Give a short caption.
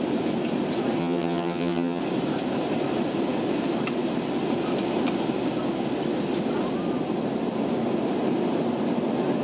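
Steady cabin noise of an Airbus A320-200 in flight after takeoff, heard from inside at a window seat: the engines and the air rushing past the fuselage make one even, deep rush that neither rises nor falls.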